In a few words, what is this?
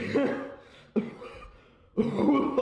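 cough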